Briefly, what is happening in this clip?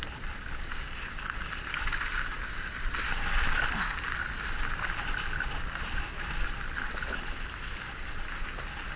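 Mountain bike riding fast down a gravel trail, heard from the rider's own bike: tyre noise on loose stones with frequent small clicks and knocks of the frame and chain rattling, over a constant low rumble of wind on the microphone.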